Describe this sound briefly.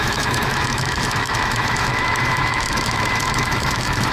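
Losi Lasernut U4 RC car's electric motor and geared drivetrain whining steadily under way, heard from onboard, with a dense rattle of rapid clicks from the gears and tyres on snow.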